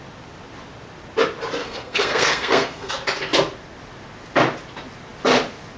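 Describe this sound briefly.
Rustling and scratching from a litter of kittens wrestling on a towel, with scattered sharp clicks and taps.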